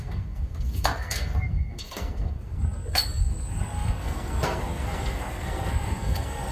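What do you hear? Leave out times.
GEDA 2PK construction hoist: its metal door and gate clatter and bang shut several times.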